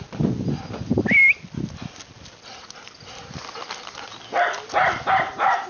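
Standard poodles playing: low growly noises at the start, a short high yelp about a second in, then a quick run of about five barks near the end.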